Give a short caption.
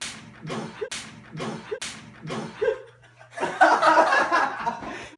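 A group of young men laughing.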